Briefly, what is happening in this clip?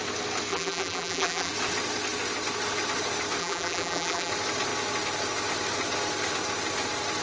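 Chinese mini lathe, driven by a three-phase motor on a VFD through a belt and cast-iron taper-lock pulleys, running steadily while taking a feed cut along the diameter of an aluminium ring. A steady high whine sits over the motor and belt hum.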